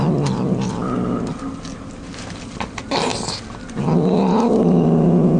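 Domestic cat growling low while eating, guarding its food. The growl eases off in the middle, with a brief noisy burst about three seconds in, then comes back louder from about four seconds.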